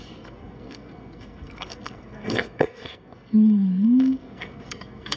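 A person chewing crunchy salted Thai eggplant (cà pháo) with rice, with scattered crunches that bunch up about two and a half seconds in. A short hummed 'mmm' follows a second later.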